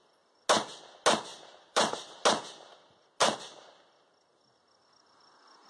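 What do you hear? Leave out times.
IWI Tavor bullpup rifle firing a string of single shots.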